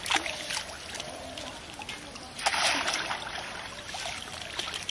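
Pond water splashing as a long-handled hoop net is plunged and swept through it: a short splash near the start and a louder one a little under three seconds in.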